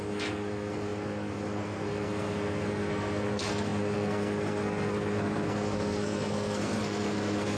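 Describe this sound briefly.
Bandit 12XPC chipper's engine running steadily at a constant speed: an even mechanical hum with several steady low tones.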